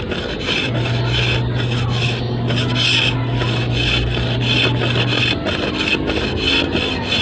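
A knife blade shaving a thin bamboo strip, in repeated scraping strokes about two or three a second, as the strip is thinned and tapered to a fine point for a kite's curved frame.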